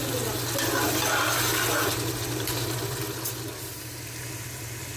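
A steel spatula scraping and stirring spice paste in an aluminium pressure cooker, with a soft sizzle as the masala fries in a little water. A few stirring strokes and a click come in the first two seconds, then only the fainter sizzle.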